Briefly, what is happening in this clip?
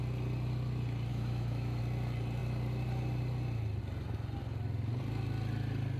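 ATV engine running steadily under way, with its note dipping briefly a few times as the throttle eases and picks up again.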